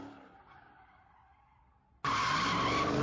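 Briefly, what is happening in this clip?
A Dodge Charger doing donuts.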